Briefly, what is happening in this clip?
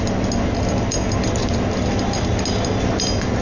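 Pop Rocks popping candy crackling in a mouth: a scatter of small, sharp, irregular pops and clicks, like tiny firecrackers.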